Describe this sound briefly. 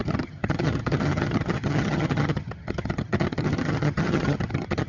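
Aerial fireworks shells bursting in a dense, rapid barrage of bangs: the finale of a pyrotechnic display.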